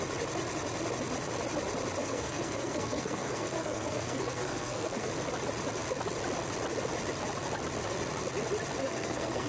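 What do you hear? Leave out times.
Metal lathe running steadily, spinning a 4DR5 diesel cylinder head on its faceplate as the cutting tool faces the head's deck surface. The machine and cut make an even, unbroken noise with no change in speed.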